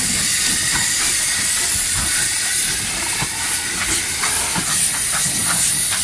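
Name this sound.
steam locomotive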